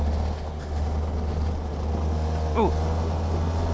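Engine of a 125cc go-kart running steadily under way, a constant low drone heard from on board the kart.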